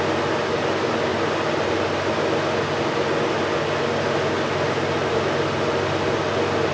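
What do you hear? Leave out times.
Steady rushing background noise with a faint hum underneath; the enamel work with the pick makes no distinct sound.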